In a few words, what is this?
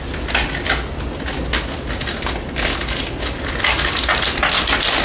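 plastic packaging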